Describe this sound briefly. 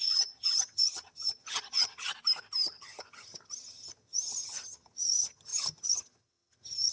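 Dog whimpering in runs of short, high squeaks.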